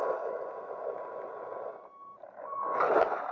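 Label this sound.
RC car motor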